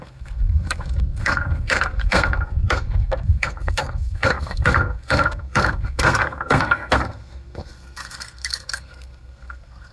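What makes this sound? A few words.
striking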